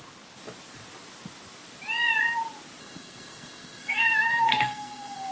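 A cat meowing twice: a short rising-and-falling meow, then a longer one that settles into a drawn-out steady note. A sharp click falls during the second meow.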